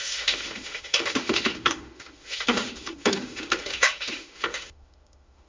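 Unlit lump charcoal clattering out of a metal chimney starter onto the hot coals in a cheap offset smoker's steel firebox. A dense run of clinks and rattles stops about four and a half seconds in.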